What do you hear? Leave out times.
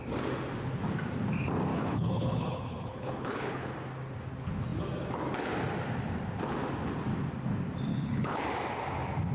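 Squash rally.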